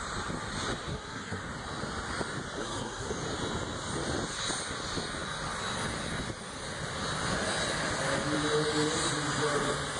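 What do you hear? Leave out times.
Jet engine of a jet drag-racing car running.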